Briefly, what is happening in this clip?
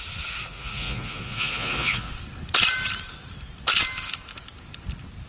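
Three shots from an MP-155 semi-automatic shotgun.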